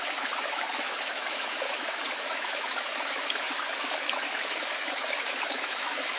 Kneža, Most na Soči, Slovenia - A Bee Stream in the Valley Of Baska Grapa
A tributary of a brook in the Valley Of Baska Grapa
TASCAM DR100-MKIII
Audio Technica 897 Line+Gradient Shotgun Microphone
Walking on the tributary up & down to get some interesting moments, while placing the boom pole in the right direction of the water source.